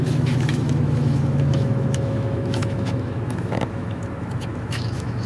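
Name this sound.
car interior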